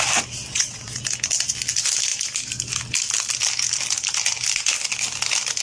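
Foil wrapper of a Yu-Gi-Oh booster pack crinkling and tearing as it is opened by hand: a dense run of crackles that thins out near the end.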